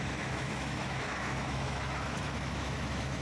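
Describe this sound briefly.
Steady drone of heavy engines running, with traffic and road noise over it.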